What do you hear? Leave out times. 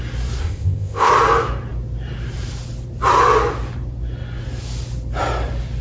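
A man breathing hard through bodyweight squats.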